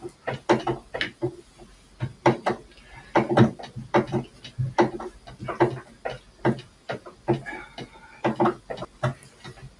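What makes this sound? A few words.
screwdriver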